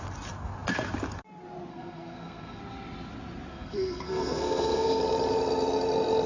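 A short whoosh as boiling water is flung from a pot into freezing air. Then a large mastiff howls: a loud, long, steady howl that starts about four seconds in.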